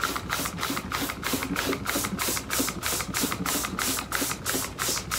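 Handheld trigger spray bottle squirting water onto a paper towel, pumped in an even run of short spritzes about three a second.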